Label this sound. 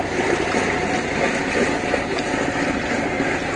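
water lapping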